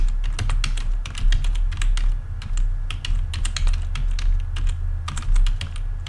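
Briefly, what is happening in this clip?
Typing on a computer keyboard.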